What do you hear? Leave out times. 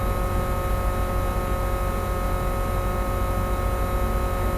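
Steady electrical hum made of several fixed tones, over a faint even hiss.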